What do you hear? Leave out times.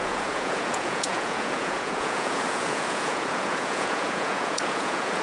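River rapids rushing steadily, with a few sharp clicks and taps from handling camping gear.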